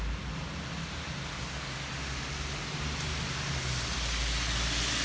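Traffic on a rain-wet street: engines running low and tyres hissing on the wet road, the hiss growing louder near the end.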